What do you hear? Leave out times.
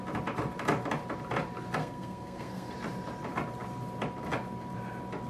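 Irregular clicks, taps and knocks of a screwdriver and hands working the plastic control unit and clear plastic lid of a Brinsea Ovation 56 EX incubator while its screws are driven in. A steady faint hum runs underneath.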